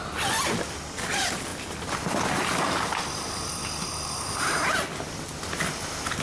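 Zips on bags being pulled open and shut, a run of short rasping strokes, with rustling as the bags are rummaged through.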